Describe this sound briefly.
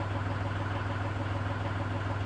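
Kubota L3560 tractor's diesel engine idling steadily, with a few faint clicks over it.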